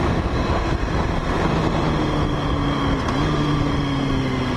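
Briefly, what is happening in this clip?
Sport motorcycle engine under way, with heavy wind rush on the microphone.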